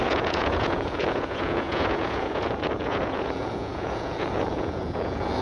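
Wind buffeting the microphone over the engine and pusher propeller of an ICON A5 amphibious plane taxiing on the water. Near the end the engine's pitch rises slightly.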